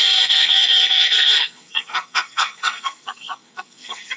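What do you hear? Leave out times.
Penguin braying call: a long honking note.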